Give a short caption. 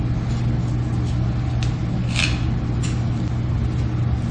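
A steady low hum, with a few short scrapes of a knife working on a fish scattered over it, about six in all.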